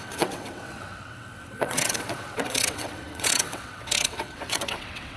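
A 15 mm ratcheting wrench clicking as a subframe bolt is worked loose: a couple of single clicks, then from about two seconds in about five quick runs of rapid clicks, one every half second or so.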